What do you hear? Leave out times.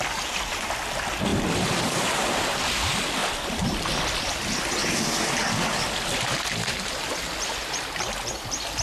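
African savanna elephants splashing and wallowing in a muddy river: a steady sloshing of water.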